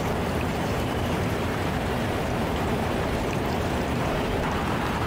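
Steady rush of moving water, with a few small ticks scattered through it.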